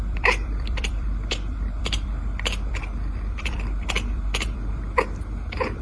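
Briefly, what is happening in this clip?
Cat chewing something crunchy.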